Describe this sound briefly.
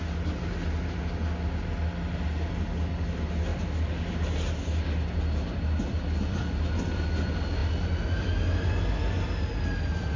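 Slow-rolling freight cars on a CSX switching move, with the steady low hum of the diesel locomotive growing louder as it approaches.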